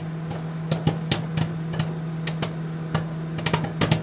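A steady low hum with many irregular, sharp clicks and knocks over it.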